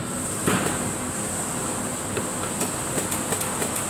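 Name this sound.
air hiss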